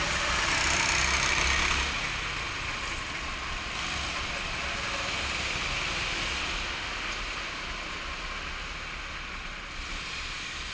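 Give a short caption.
Go-kart engine running under throttle with rumble and hiss from the onboard camera moving at speed.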